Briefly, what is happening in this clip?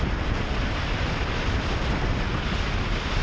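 Steady wind rushing over the microphone of a car driving on a gravel road.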